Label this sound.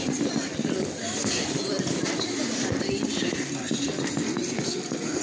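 footsteps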